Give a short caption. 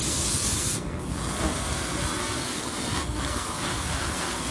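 Siphon-feed airbrush spraying paint in a steady hiss, broken by several short pauses.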